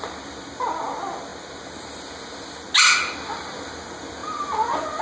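Chihuahuas play-fighting: a short whiny cry about half a second in, one sharp yap about two and a half seconds in, and more wavering whines and yips near the end.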